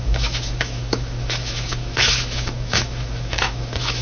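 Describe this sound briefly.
A tarot deck being shuffled and handled by hand: faint, irregular light snaps and slides of the cards, over a low steady hum.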